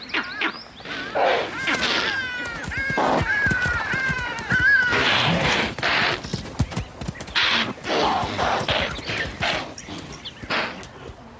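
A flock of bee-eaters calling in short, quick chirps. Several splashes break in as the birds dip into the water and crocodiles strike at them.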